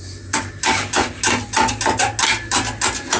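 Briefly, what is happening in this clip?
Hand tool chipping and scraping out old mortar around a terrace floor drain.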